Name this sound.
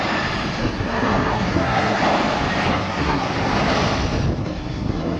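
jet airliner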